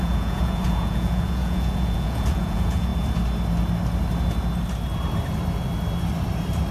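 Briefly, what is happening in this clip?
Onboard sound of a MAN 18.220 bus under way: its MAN D0836 6.9-litre inline-six diesel running steadily, with a thin high whine above it and occasional light rattles.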